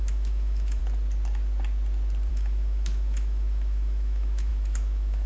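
Computer keyboard keys and mouse buttons clicking irregularly as Blender shortcuts and selections are entered, over a steady low electrical hum.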